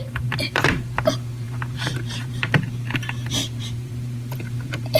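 Small plastic Littlest Pet Shop figures being handled and set down, giving a scatter of light clicks and taps with a sharper knock about half a second in. A low steady hum runs underneath.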